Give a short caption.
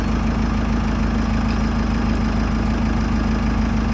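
JCB backhoe loader's diesel engine idling steadily, with a faint high whine above it.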